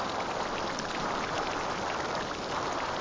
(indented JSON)
{
  "title": "Caldara di Manziana - Bigger spurt",
  "date": "2014-10-08 14:33:00",
  "description": "The biggest spurt in the background produces a lot of whiffs and splashes. Close to the recorder the mud produces a lot of tiny bubbles.\nThe audio has been cropped to eliminate plane's noises from the near airport.\nNo other modifications has been done.\nTASCAM DR100 MKII",
  "latitude": "42.09",
  "longitude": "12.10",
  "altitude": "255",
  "timezone": "Europe/Rome"
}